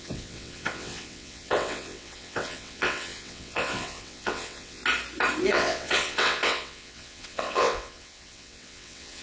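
A knife scraping chopped bell pepper, onion and jalapeño off a wooden cutting board into a skillet: a run of irregular scrapes and knocks against the board and pan, busiest in the middle and stopping near the end. Faint sizzling from the hot, bacon-greased pan lies under it.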